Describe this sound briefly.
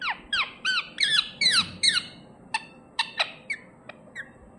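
Rose-ringed parakeet (Indian ringneck) squawking.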